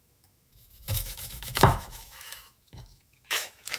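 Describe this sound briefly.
Plastic bag of frozen mixed vegetables crinkling as it is handled, with frozen broccoli and carrot pieces clattering into a glass bowl.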